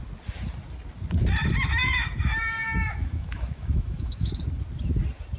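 A rooster crows once, about one and a half seconds in, a call lasting under two seconds that ends on a held note. A small bird chirps briefly a little later, over a low rumble.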